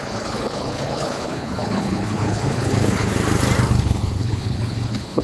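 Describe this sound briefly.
Electric bike's 750-watt motor whirring as it pulls away and gathers speed on a concrete road, its whine rising in pitch, with tyre noise and wind buffeting the microphone.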